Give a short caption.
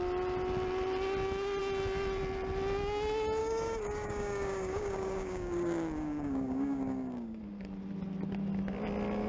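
Racing superbike's engine heard from on board at full race pace.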